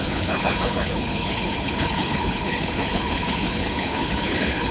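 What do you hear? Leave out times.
An empty CSX coal train's hopper cars rolling past, a steady rumble of wheels on rail.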